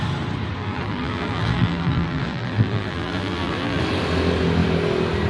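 Steady road traffic noise, with a vehicle engine getting a little louder in the second half. Two short knocks, about one and a half and two and a half seconds in.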